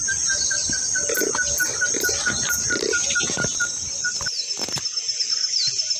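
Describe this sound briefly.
Outdoor insect chorus: a steady high-pitched trilling that runs without a break.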